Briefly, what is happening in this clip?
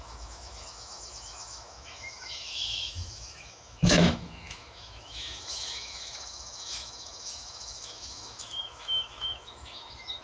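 Small hand tools and wire being handled while butt connectors are fitted onto wire ends: scattered clicks and knocks.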